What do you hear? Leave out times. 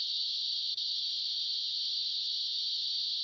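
A steady high-pitched hiss, with no separate clicks standing out.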